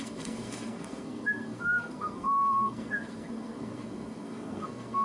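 A person whistling a short tune: a few brief notes stepping downward to one longer held note, then two more short notes near the end.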